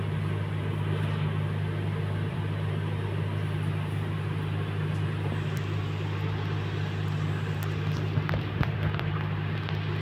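A steady low mechanical hum, with a few light, sharp clicks near the end.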